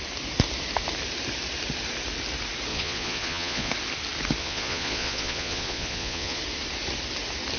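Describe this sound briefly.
Heavy rain falling steadily, with a few sharper drops ticking close by.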